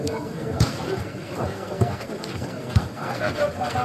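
A volleyball being struck by hand three times during a rally, sharp slaps about a second apart, the first the loudest, over a background of people's voices.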